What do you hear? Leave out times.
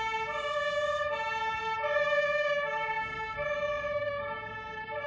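German two-tone fire-engine sirens (Martinshorn) as fire engines pull out of the station, each alternating between two notes at an even pace over truck engine rumble.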